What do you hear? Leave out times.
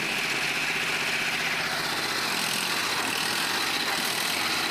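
Massey Ferguson 1035 DI tractor's three-cylinder diesel engine running steadily under load while the bogged tractor's rear wheels dig into loose soil, trying to pull out of a pit.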